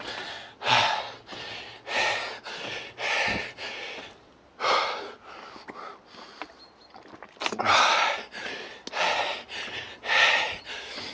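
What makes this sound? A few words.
breathing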